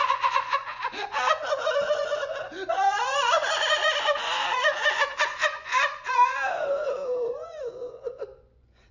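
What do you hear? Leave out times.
Men laughing hard in long, loud fits.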